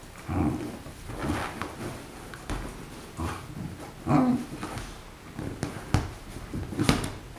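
Gordon Setter puppy making a series of short whimpers and grumbles, one near the end rising in pitch, with a few sharp clicks in between.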